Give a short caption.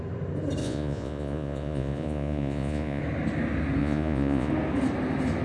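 Diesel excavator engine running under load as the machine works on a building, its pitch shifting with the work.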